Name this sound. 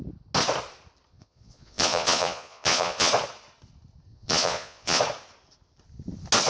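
pistol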